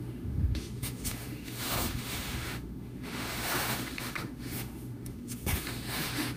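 Handling noise from a hard plastic coin set holder held in the hands close to the microphone: soft scrapes and rubbing, with a few light clicks.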